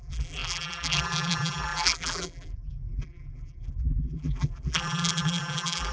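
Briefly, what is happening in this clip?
Milwaukee FUEL cordless drill boring lug-bolt holes through a solar tile hook's base plate into the wooden roof deck and rafter, in three runs.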